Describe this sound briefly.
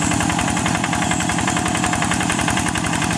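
Single-cylinder diesel engine of a Yanmar-engined G1000 two-wheel hand tractor running steadily under load as it works soft, wet paddy soil, with rapid, even firing pulses.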